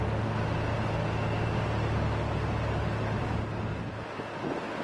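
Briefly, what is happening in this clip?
Roadtec RX500 cold planer milling asphalt: a steady heavy diesel drone under the gritty rush of millings rattling off the conveyor into a dump truck bed.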